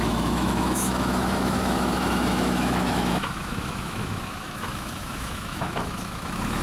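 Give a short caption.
JCB backhoe loader's diesel engine running under load, growing louder as it drives with a loaded front bucket.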